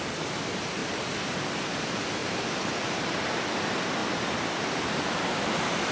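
Water gushing out of a dam outlet and churning as white water in the concrete channel below: a steady rushing noise that grows a little louder toward the end.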